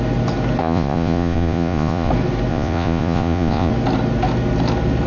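Computer mouse clicking a few times, one louder click about half a second in, over a low steady electrical hum.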